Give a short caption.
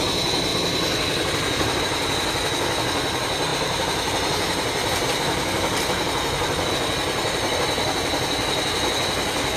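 Steady mechanical running from the fish-transport truck's equipment.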